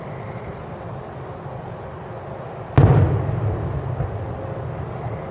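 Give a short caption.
Distant aerial firework shells bursting: five booms, each trailing off in a rolling echo.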